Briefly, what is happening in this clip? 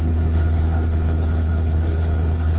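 A Cessna 172's piston engine and propeller running steadily, heard from inside the cockpit as a deep drone.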